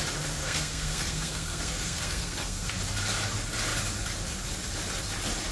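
Kitchen faucet running steadily into the sink while baby spinach is rinsed under the water.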